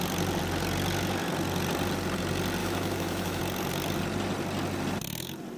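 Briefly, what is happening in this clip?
Fiat 352C Montagna crawler tractor's four-cylinder diesel engine running steadily under load while driving a rear rotary tiller through the soil.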